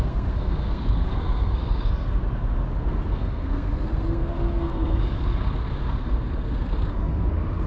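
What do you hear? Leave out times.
Steady deep rumble of wind on the microphone beside open water.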